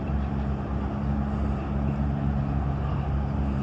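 Steady low hum of a distant vehicle, holding several even low tones without change.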